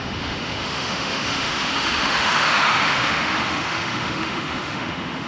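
Maverick DOHA RC truck, converted to a Hobbywing 2435 4500KV brushless motor, making a top-speed pass on a 2S battery: motor and tyre noise grows louder to a peak about two and a half seconds in and fades as it goes by.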